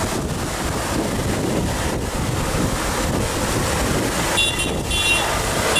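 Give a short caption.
Convoy of Volvo FH tractor units driving past one after another: steady diesel engine rumble and tyre noise, with wind on the microphone.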